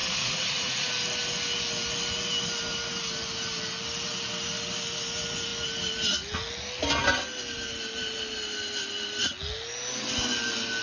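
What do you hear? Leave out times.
Angle grinder with a wire wheel brush running and scrubbing rust off a steel tank.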